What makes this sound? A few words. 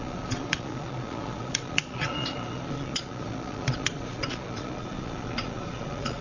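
utensil and bowl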